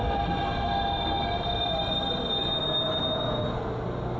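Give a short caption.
Subway train wheels squealing against the rails.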